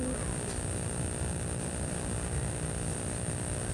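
Steady low outdoor rumble at a modest level, with a short pitched sound right at the start.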